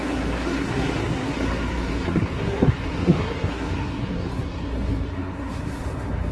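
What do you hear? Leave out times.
Steady low hum of distant vehicle traffic.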